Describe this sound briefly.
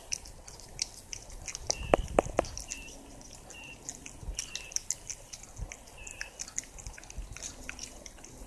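A cat licking a paste treat from a squeeze tube: many quick, wet tongue clicks and smacks.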